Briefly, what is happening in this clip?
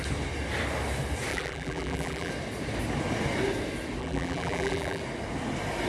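An intermodal freight train's container wagons roll past close by: a steady rumble of steel wheels on the rails, with scattered clanks and a high, steady squeal above it.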